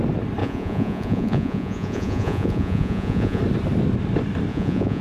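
Wind buffeting the microphone of a handheld camera outdoors: a steady low rumble.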